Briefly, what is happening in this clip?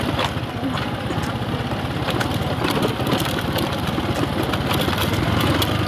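Yamaha motorcycle engine running steadily at low speed over a rough, stony dirt track, with scattered clicks and knocks throughout.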